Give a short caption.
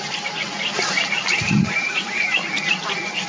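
Small birds chirping in quick runs of repeated notes.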